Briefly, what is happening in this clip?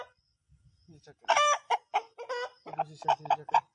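Chickens clucking.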